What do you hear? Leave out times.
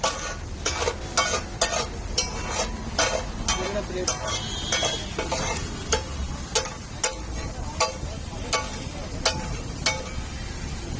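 Metal spatula clacking and scraping on a large flat griddle as pav bhaji is stirred, mashed and scooped up, with the bhaji sizzling.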